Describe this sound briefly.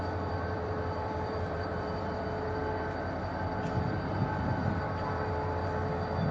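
A train rolling slowly past at close range, with a steady mechanical running sound and a constant whine from the locomotive that couples the streamlined carriages. It grows gradually louder as the locomotive draws near.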